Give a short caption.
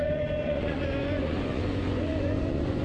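Quad bike engine running under way.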